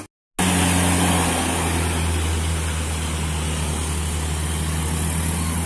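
Hino 500 tronton truck's diesel engine running with a steady low hum as the truck passes, with road noise. The sound cuts out for a moment just after the start.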